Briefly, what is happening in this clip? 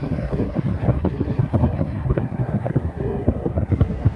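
Wind buffeting the microphone: a loud, gusty low rumble made of rapid, irregular thumps.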